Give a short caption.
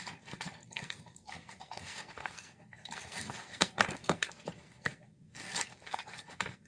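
A large dog eating a meal of chicken, rice, beans and tendons from a plastic tub: wet chewing and lapping with many irregular clicks and knocks of muzzle and teeth against the plastic.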